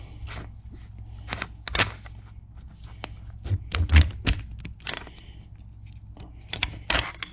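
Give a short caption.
Threaded metal barrel nut of a .22 LR semi-auto rifle being unscrewed by hand: irregular small clicks and scrapes of metal on metal and of fingers on the parts, over a low steady hum.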